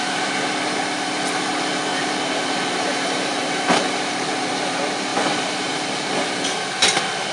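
Fire engine's engine running steadily at the scene, a continuous noise with a low hum that drops away about six and a half seconds in. Two sharp knocks stand out, about three and a half seconds in and about six and a half seconds in.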